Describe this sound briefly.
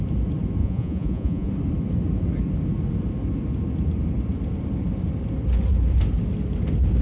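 Airbus A320 landing, heard from inside the cabin: a steady rumble on the final approach.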